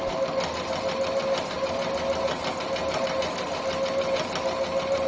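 Domestic electric sewing machine running steadily through fabric on an over-edge stitch: a continuous motor whine with a rapid, even ticking of the needle strokes.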